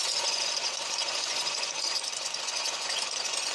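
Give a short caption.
W.F. & John Barnes No. 5 treadle (velocipede) lathe under foot power, a cutting tool turning a brass workpiece with a continuous rattling chatter.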